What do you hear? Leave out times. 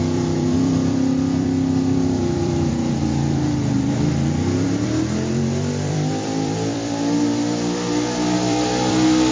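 Gasoline 4x4 pickup truck's engine running hard at full throttle while pulling a weight-transfer sled.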